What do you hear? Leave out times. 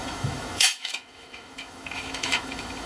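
Unloaded Ruger 22/45 Lite pistol dry-firing as a trigger pull gauge draws its factory trigger back.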